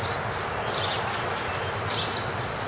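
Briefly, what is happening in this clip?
Small birds chirping over a steady outdoor background hiss.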